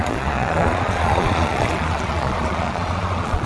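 Steady city traffic noise: the even hum of cars on the surrounding streets.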